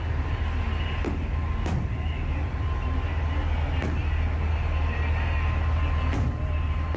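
Big-rig diesel engines idling, a steady low rumble, with a few sharp clicks scattered through it.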